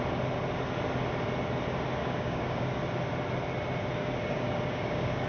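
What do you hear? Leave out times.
Vermeer D500x500 Navigator horizontal directional drill running: a steady, loud diesel engine and hydraulic drone with a strong low hum and a constant higher whine.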